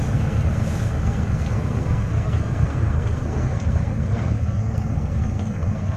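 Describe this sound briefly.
Motor vehicle engine running steadily at low speed: a low, even drone.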